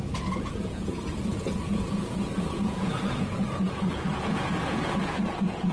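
Train passing close by, a steady rumble with a faint high tone through the middle. A regular low throb comes about three times a second and grows louder near the end.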